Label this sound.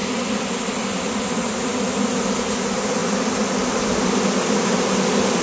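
honey bees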